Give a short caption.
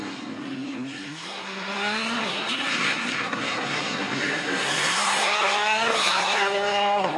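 Ford Fiesta rally car's engine at full throttle on a stage, its pitch rising and dropping repeatedly through the gears and on lifts.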